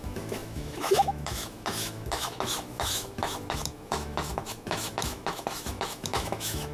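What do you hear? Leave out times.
Chalk writing on a small wooden-framed blackboard.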